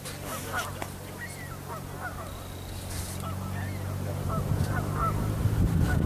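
Geese honking repeatedly, many short calls. Under them a low engine hum builds and swells into a loud rushing pass near the end, a vehicle going by on the road.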